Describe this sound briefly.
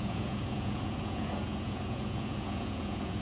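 Beko WS832425S washing machine spinning at 1300 RPM: the drum and motor run with a steady, even hum that neither rises nor falls.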